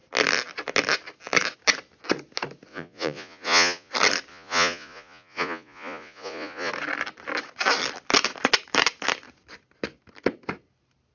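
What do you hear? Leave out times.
Hands squeezing and rubbing a filled rubber balloon.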